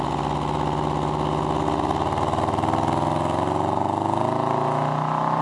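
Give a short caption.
Subaru Impreza WRX STi S202's turbocharged 2.0-litre flat-four, heard at the exhaust tailpipe, free-revved while standing still.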